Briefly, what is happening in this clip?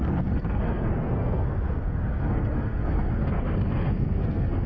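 Steady wind buffeting on the microphone of a road racer's camera at racing speed, a loud rushing that does not let up.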